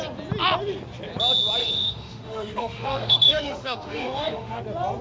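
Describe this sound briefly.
Several men's voices talking and calling out across an open playing field, the words not clear.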